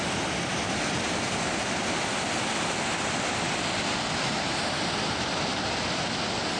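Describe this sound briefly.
Sea surf breaking on a beach.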